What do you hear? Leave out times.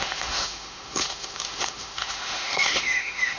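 Footsteps crunching through dry fallen leaf litter, with sharp crackles and snaps.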